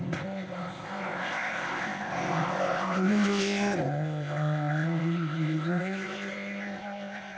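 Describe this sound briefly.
Rally cars at full throttle, engines revving up through the gears in repeated rising sweeps.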